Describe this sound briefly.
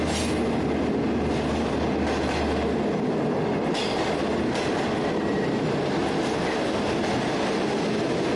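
HXD3D electric locomotive passing close by with a low steady hum.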